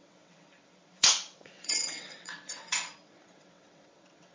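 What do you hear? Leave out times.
Heavy wire cutters snipping the ends off stiff steel wire.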